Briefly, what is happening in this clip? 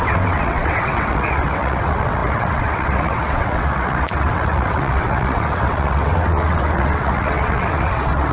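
Birds chirping and calling over a steady low rumble of outdoor background noise, with a couple of sharp clicks.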